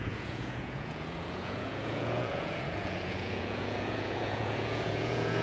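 A motor vehicle's engine humming steadily, growing louder as it approaches, its pitch rising slightly over the last few seconds, over background street noise.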